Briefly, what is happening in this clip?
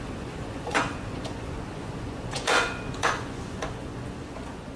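Irregular metal clicks and knocks of optical rail carriers and component holders being slid and set in place on an optical bench rail.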